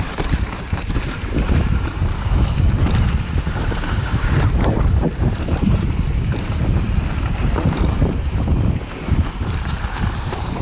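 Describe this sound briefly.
Mountain bike riding down a dirt forest trail: wind buffeting the microphone in a constant low rumble, with the tyres crunching over dry leaves and pine needles and the bike clattering over bumps.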